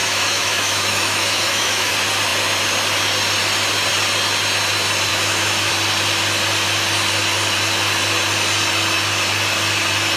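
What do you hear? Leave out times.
Table saw running steadily while a strip of timber is ripped along the fence.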